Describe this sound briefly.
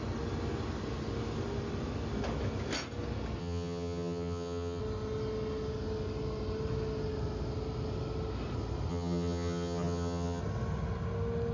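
Hitachi Zaxis hydraulic excavator running steadily under digging load, its engine and hydraulics giving a continuous drone with a steady whine. About five sharp knocks or clanks from the bucket and rock break through it.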